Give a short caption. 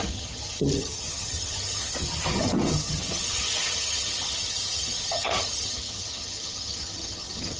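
Margarine melting and sizzling in stainless steel pans on an electric stove.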